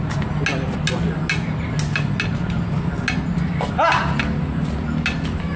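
Badminton rackets striking a shuttlecock in a fast doubles rally: a run of sharp taps, some coming in quick succession, over a steady low hum. A short loud cry rings out a little past the middle.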